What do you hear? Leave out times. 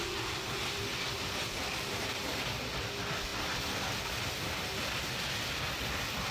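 Double-headed steam locomotives working upgrade: steady rhythmic exhaust beats over a hiss of steam.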